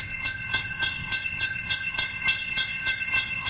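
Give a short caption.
Western Cullen Hayes mechanical level-crossing bells ringing.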